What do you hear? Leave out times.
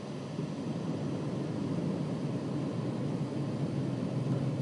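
Steady cabin noise of a Learjet descending on approach: the whine and rush of its jet engines and the air streaming past the fuselage, heard from inside the cabin.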